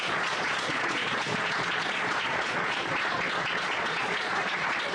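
A small group of people applauding, steady hand-clapping in a room.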